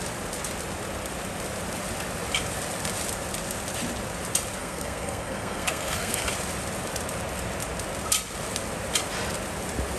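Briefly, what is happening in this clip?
Thick bone-in beef chops sizzling on a steel grill over glowing embers, with a steady hiss and irregular sharp crackles and pops from the fire and dripping fat.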